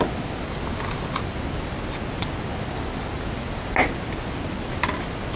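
Small parts and tools handled on a workbench while working on an HO slot car chassis: a few faint clicks and taps, with one sharp click about three and a half seconds in.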